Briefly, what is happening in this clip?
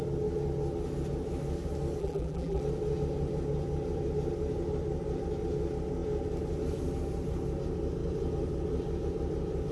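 A standing diesel railcar, its engine idling, heard from inside the carriage: a steady low rumble with a constant hum.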